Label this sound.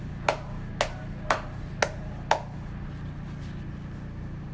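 hand claps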